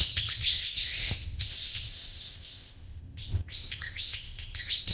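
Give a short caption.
Male olive-backed sunbird singing in long, rapid, high-pitched twittering phrases, one after another with short breaks between them.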